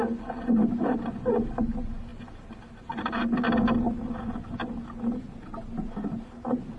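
A handline being worked at the bow of a wooden outrigger canoe: irregular knocks and rustles against the hull, busiest about two and a half seconds in, over water lapping at the boat, with a low hum that comes and goes.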